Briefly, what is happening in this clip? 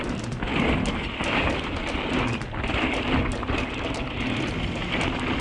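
Enduro mountain bike rolling down a wet, rocky dirt road in the rain: tyres on wet gravel and rain noise, with many sharp small clicks and rattles.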